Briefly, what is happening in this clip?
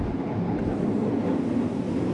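CP 1557, an MLW-built Alco-engined diesel locomotive, running steadily at the head of the train, with wheels clattering over the rail joints. It is heard close up through an open doorway of the carriage right behind it.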